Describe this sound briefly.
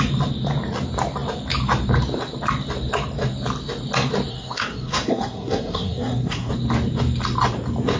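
Close-miked chewing and biting of raw tomato and cucumber slices eaten by hand, with many short irregular mouth clicks and smacks. A faint steady high tone sits underneath.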